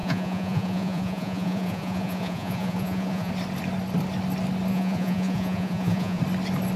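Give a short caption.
A small wire whisk stirring thick besan batter in a bowl.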